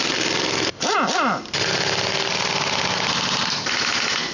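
Impact wrench hammering as it runs bolts down on a tank's final drive housing, in two long bursts. About a second in it stops briefly and gives a short rising and falling whine.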